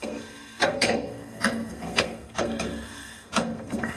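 Wrench working on an old metal fitting of a heating-oil tank line: a series of sharp metallic clicks and clanks at irregular intervals, several followed by a short ringing tone.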